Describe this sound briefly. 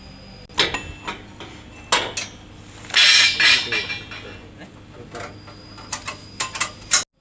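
Steel swing-chair frame parts knocking and clinking as they are handled and fitted: scattered sharp metal knocks.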